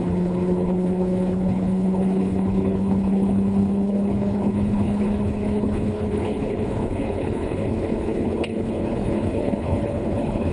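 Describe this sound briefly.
BMW E36 M3's 3.0-litre straight-six running under load, heard from inside the cabin.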